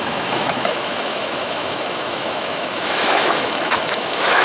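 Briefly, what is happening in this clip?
Small handling sounds at a camp stove.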